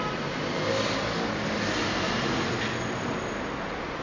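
Steady even background noise with no speech, opening with the brief tail of a man's laugh.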